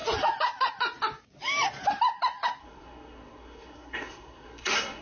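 A person laughing in quick, pulsing giggles, followed by a short, loud vocal sound near the end.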